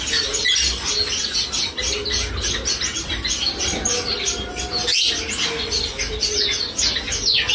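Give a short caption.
Many small cage birds chirping and tweeting, with quick high calls overlapping throughout.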